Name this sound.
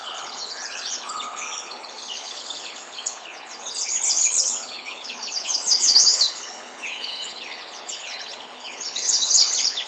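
bird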